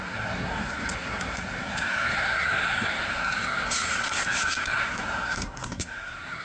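Paslode cordless nail gun firing nails into a plywood valley board: two sharp shots close together about five seconds in and another right at the end, over a steady high whine.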